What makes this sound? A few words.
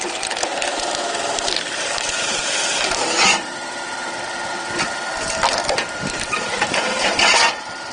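log splitter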